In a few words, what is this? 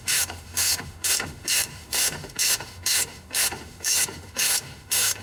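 ratchet wrench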